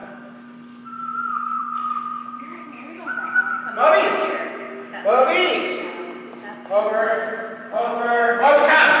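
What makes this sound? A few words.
voice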